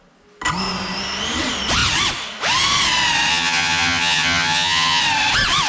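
Small FPV quadcopter's electric motors and propellers starting up suddenly with a whine about a second in, then wavering up and down in pitch with the throttle as it takes off and flies, with a brief dip about halfway.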